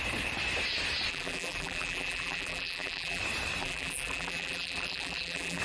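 Rainforest insects keeping up a steady high drone after a storm has passed, with frog calls coming in quick groups of two or three notes about every two seconds. A single short sharp high click about four seconds in stands out as the loudest sound.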